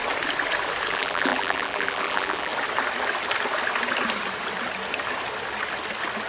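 Steady sound of flowing stream water, a soft even rush with small scattered ticks.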